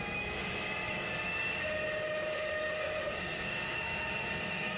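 A machine motor running steadily with a high whine made of several tones that creep slightly upward in pitch.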